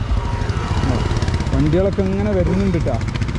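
Steady rumble of road traffic on a highway, with a man talking briefly in the middle.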